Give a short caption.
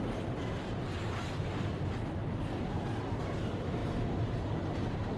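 Freight train of covered hopper wagons rolling past at close range.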